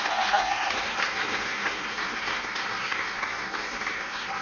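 Congregation applauding, the clapping slowly dying away.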